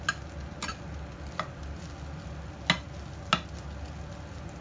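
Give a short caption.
Metal spatula stirring and scraping egg fried rice in a coated frying pan over a steady sizzle, with irregular sharp clicks as the spatula knocks against the pan.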